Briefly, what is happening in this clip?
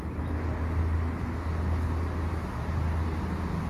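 Steady low outdoor rumble.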